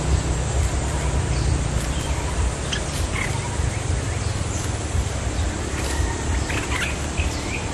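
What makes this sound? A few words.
bulbul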